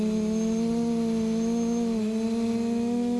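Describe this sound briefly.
QAV540G quadcopter's electric motors and propellers running in flight, heard close from the onboard camera: a steady buzzing hum of several close pitches.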